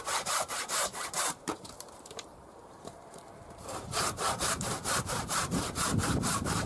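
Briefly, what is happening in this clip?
Handsaw cutting a thin strip of wood, in quick back-and-forth strokes.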